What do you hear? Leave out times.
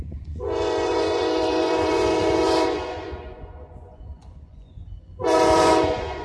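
Diesel locomotive air horn blowing for a grade crossing.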